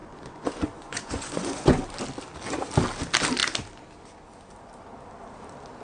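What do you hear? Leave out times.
Unboxing a keyboard: shrink-wrap plastic being cut with a knife, torn and crinkled, and the cardboard box scraped, knocked and opened by hand. The sounds come as irregular rustles and clicks, with a few louder crinkling bursts.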